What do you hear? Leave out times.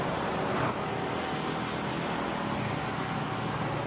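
Distant train approaching along the line.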